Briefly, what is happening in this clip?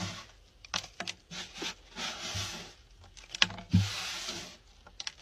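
Hardened baking soda being crushed and scraped on a hard surface, with powder sifting down. It is a long run of gritty, crunchy scraping strokes.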